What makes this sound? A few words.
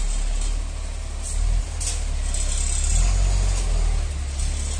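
truck engine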